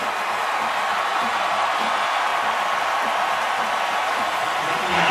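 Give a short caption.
Large stadium crowd cheering and yelling in celebration of a touchdown.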